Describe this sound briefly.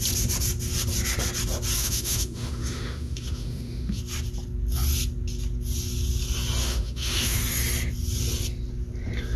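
Vine charcoal rubbing and scratching across drawing paper in rapid back-and-forth shading strokes, with short pauses.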